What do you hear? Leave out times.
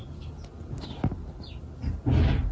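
Handling noise as cards and a booster pack are moved about close to the microphone.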